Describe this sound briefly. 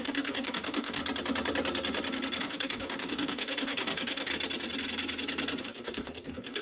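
Gouge cutting into a spinning birch log on a wood lathe, a steady rapid chatter as the tool roughs the log down.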